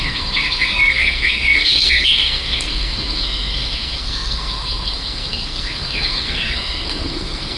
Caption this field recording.
Bird calls, Frogs sound, at the Hostel